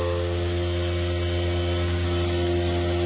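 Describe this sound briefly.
Electric vibration exciter of an HB3000+ vibratory stress relief machine, clamped to a welded steel plate and running at about 5,230 rpm during stress relief treatment, giving a loud, steady hum.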